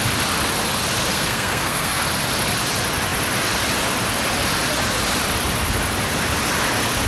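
Steady outdoor background hiss with an uneven low rumble, typical of open-air ambience with light wind on the microphone.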